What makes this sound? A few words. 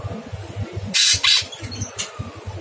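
leafbird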